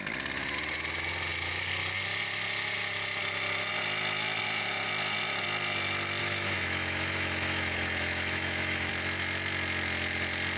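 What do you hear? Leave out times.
Stihl two-stroke chainsaw running at full throttle, cutting steadily through a knotty ash log.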